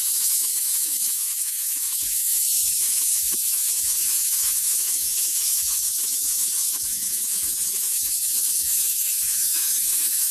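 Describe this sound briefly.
Marinated beef steak slices frying in hot oil in a nonstick pan, a loud, steady sizzle.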